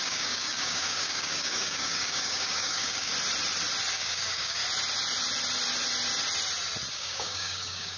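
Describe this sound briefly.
Angle grinder grinding the steel teeth of a differential pinion gear being rebuilt, a steady high-pitched grinding hiss.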